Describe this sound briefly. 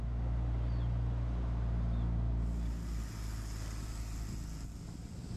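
Small boat's outboard motor running steadily, with wind and water noise.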